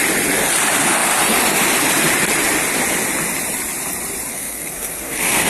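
Small waves washing up the wet sand at the shoreline and draining back, a hiss of surf and foam. One swash surges in about half a second in and fades away, then the next wave rushes in near the end.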